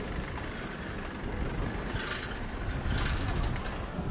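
City street traffic with a heavy road vehicle's engine running close by, a steady low-pitched noise.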